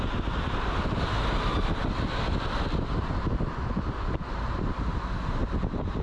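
Wind buffeting the microphone over the steady road rumble of a moving vehicle.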